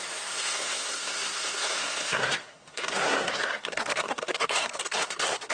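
Refractory mix being poured and stirred in a container: a steady hiss for about two seconds, then after a short pause a quick, uneven run of scraping and clinking.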